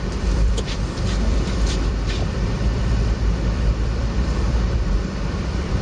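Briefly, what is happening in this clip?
Car driving on a snow-covered road, heard from inside the cabin: a steady low rumble of engine and tyres, with scattered small ticks.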